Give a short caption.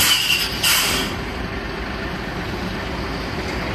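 Heavy trailer truck's steady running rumble.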